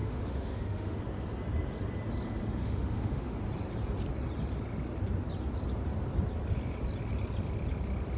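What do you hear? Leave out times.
Steady low rumble of street traffic, with birds chirping in short repeated calls over it.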